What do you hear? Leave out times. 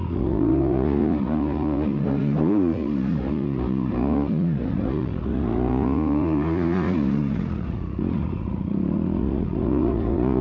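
Motocross dirt bike engine revving hard, its pitch climbing and falling again and again as the rider accelerates, shifts and rolls off around the track, picked up close from the rider's chest.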